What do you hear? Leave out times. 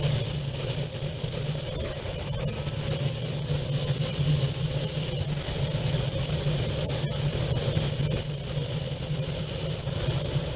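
Motorcycle engine running steadily at cruising speed, with wind rushing over the bike-mounted camera's microphone.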